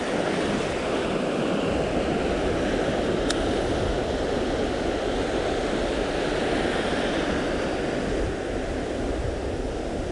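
Steady wind buffeting the microphone in a headwind, mixed with surf washing on the reef.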